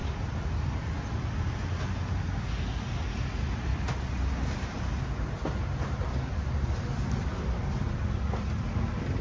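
Steady low rumble with a few light clicks, about three and a half and five and a half seconds in.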